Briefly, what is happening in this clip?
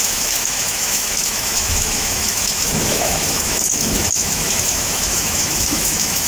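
Heavy rain falling steadily.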